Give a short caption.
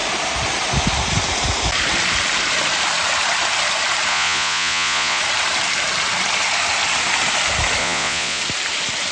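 Small waterfall: water falling from a mossy rock overhang and splashing into a pool, a steady even hiss.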